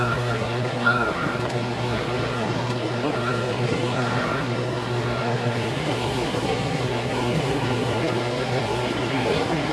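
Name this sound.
backup alarm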